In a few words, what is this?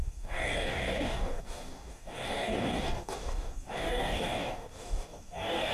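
breathing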